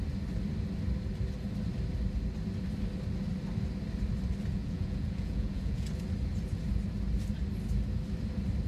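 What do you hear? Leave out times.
Airbus A321-200 cabin noise while taxiing: a steady low rumble from the engines and the rolling aircraft, with a faint steady hum above it.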